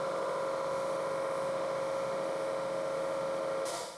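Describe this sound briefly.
Compressed-air spray gun hissing steadily as it sprays thinned cap plastic (Baldiez-type vinyl in acetone) over silicone moulds.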